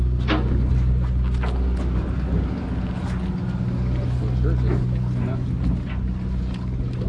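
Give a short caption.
Fishing boat's engine running with a steady low drone. Scattered short clicks and knocks from tackle and handling on deck sound over it, along with distant voices.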